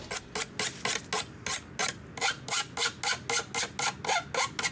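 A hand file is drawn back and forth along the edge of a Kömaalu block-off plate, making rasping strokes about four times a second that grow louder about halfway through.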